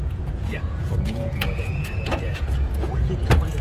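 Metal lock-picking tool clicking and scraping inside a Honda car's front door lock, then a sharp clunk about three and a half seconds in as the lock gives and the door is pulled open.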